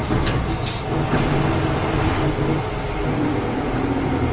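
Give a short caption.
Cabin sound of a Mitsubishi KK-MK23HJ diesel route bus on the move. The engine drone rises and falls in pitch several times as the bus speeds up and slows.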